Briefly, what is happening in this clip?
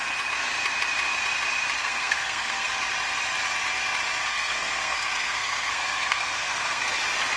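Engines running as a homemade machine is unloaded down the tilted flatbed of a ZIL-5301 tow truck, with a faint steady whine over the running.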